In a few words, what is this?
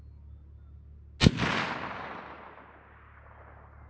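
rifle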